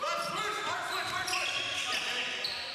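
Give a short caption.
Live sound of an indoor basketball game: a basketball bouncing on a hardwood court among players' shouts, echoing in a large gym.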